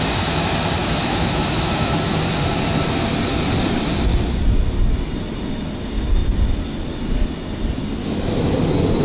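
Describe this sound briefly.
F-35B Lightning II jet engine sounds across several edited shots: first a taxiing jet's steady high-pitched whine.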